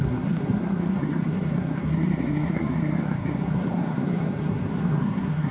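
Steady low background rumble with a faint hum in it, like distant motor traffic.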